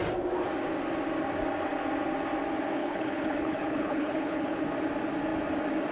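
Brown & Sharpe No. 2 plain standard milling machine started with its lever: a clunk as it engages about a quarter second in, then the spindle drive and gear train running at a steady speed with an even hum. The machine is being run to oil itself.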